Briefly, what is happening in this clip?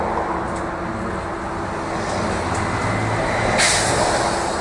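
Trolleybus running along the street, heard from inside: a steady electric hum under tyre and road noise, with light clicks and rattles.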